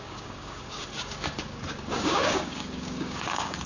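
Zipper on a Peak Design Everyday Messenger bag's front pocket being pulled open, with fabric rubbing as a hand works the bag. A rasping pull comes about two seconds in, and a quick run of clicking zipper teeth comes near the end.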